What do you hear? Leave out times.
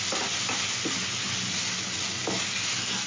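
Grated raw mango, green chillies and capsicum sizzling in oil in an aluminium kadai, stirred with a metal ladle that scrapes and clinks against the pan a few times.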